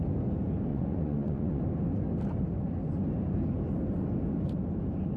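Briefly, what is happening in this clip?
Airliner cabin noise.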